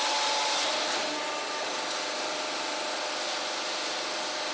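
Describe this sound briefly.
Hydraulic block-making press running: a loud, steady mechanical din from its electric motor and hydraulic pump, with whining tones that change pitch and loudness several times.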